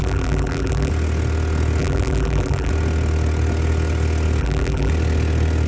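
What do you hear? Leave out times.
459cc Harbor Freight engine on a jon boat's surface-drive mud motor running steadily under throttle, pushing the boat along.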